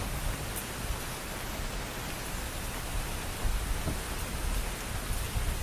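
Steady hiss of rain falling on trees and grass, with uneven low rumbling from wind on the microphone.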